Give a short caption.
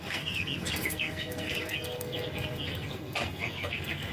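Backyard chickens clucking.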